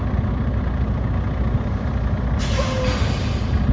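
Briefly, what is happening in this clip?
Diesel engine of a 2016 Freightliner SD122 quad-axle dump truck running steadily.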